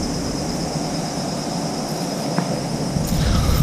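Crickets chirring in a steady, high, even trill. Underneath is a low rumble that fades in the middle and returns near the end.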